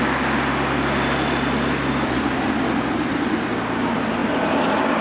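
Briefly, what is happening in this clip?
Steady rumble and hiss of a taxiing Boeing 777 freighter's jet engines at low thrust.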